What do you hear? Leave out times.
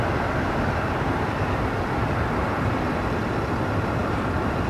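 Steady outdoor background noise with the low hum of distant vehicles.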